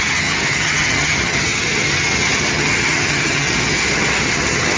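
A steady, loud rushing hiss of air or spray, holding level without a break.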